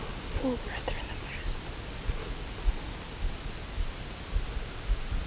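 Near quiet: a single sharp click just after the start, a brief faint murmured voice about half a second in, and scattered low bumps of wind or handling on the microphone.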